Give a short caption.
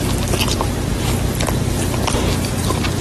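Small dog licking and grooming its front paws: faint, wet tongue clicks and smacks, irregular throughout, over a low steady room hum.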